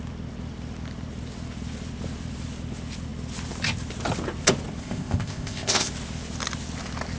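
Steady low hum of an idling car engine. About halfway through, a car door is opened, with sharp clicks and knocks from the latch and handle, footsteps, and the rustle of a plastic shopping bag.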